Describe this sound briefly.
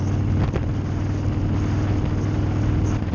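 Harley-Davidson Street Bob's V-twin engine running steadily while riding, with wind and road noise.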